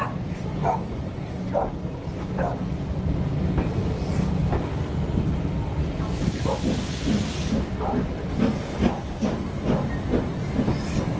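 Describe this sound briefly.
Steam-hauled passenger train running, heard from an open carriage window.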